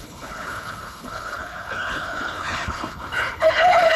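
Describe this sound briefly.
A flock of local desi chickens clucking and calling while they feed.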